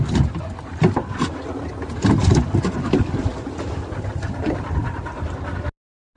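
Steady rumbling noise of a small fishing boat at sea, broken by several knocks and thumps on deck, the loudest right at the start. The sound drops out completely for about half a second near the end.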